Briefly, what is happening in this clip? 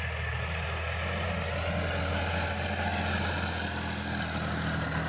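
Sonalika DI-50 RX tractor's diesel engine running steadily under load while pulling a rotary tiller through field soil, a low engine hum under a busier whirring, churning noise from the tiller.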